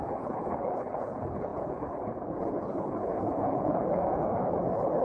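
Denel Cheetah C fighter's Atar 09K50 turbojet, heard as steady jet noise while the aircraft climbs away after takeoff, swelling a little about three and a half seconds in.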